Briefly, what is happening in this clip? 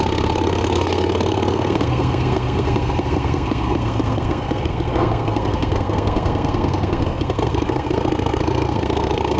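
Harley-Davidson Iron 883 Sportster's air-cooled V-twin, fitted with an aftermarket Guerrilla exhaust, running while riding at city speed.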